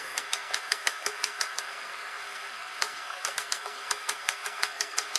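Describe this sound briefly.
Kitchen knife chopping a banana blossom on a plastic cutting board.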